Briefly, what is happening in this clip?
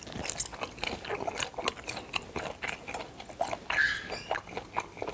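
Close-miked mouth sounds of a person biting and chewing raw spoon worm (gaebul).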